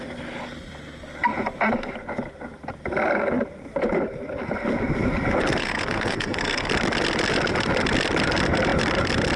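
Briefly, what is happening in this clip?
Mountain bike rolling over a dirt and gravel trail, picked up by a handlebar-mounted camera: a rushing noise of tyres on the rough surface with frequent clicks and rattles from the bike.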